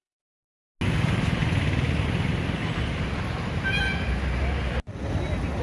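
Outdoor street noise, traffic rumble mixed with people's voices, starting suddenly about a second in and cut off briefly near the end. A short high tone sounds about four seconds in.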